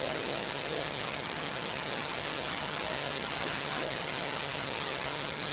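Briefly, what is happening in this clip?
Whitewater river rapids rushing, a steady, even noise with no breaks.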